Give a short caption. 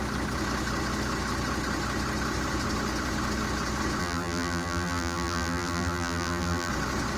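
An engine running steadily at idle, a constant hum that holds one pitch.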